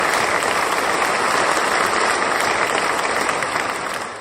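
Audience applauding at the end of a lecture, a steady dense clapping that fades out near the end.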